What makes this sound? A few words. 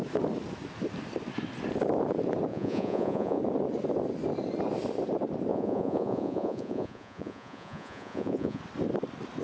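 wind noise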